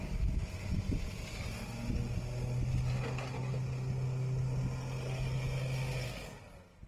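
A 4WD being winched out of a deep rut, its winch and engine running together: a steady drone of even pitch that stops about six seconds in.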